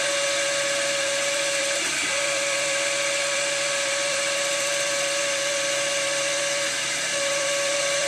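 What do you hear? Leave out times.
3D printer running a print.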